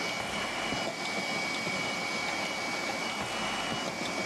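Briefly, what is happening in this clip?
Morgana DigiFold creaser-folder running while it feeds, creases and folds sheets of digitally printed stock: a steady mechanical whir with a rapid, continuous clatter and a steady high whine.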